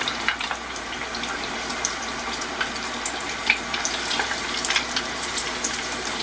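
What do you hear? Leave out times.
Pork cartilage karaage deep-frying in a pot of oil.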